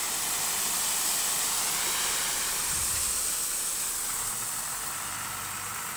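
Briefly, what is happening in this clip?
Diesel tipper truck with its body raised, unloading gravel: a steady hiss of gravel sliding off the tipped body.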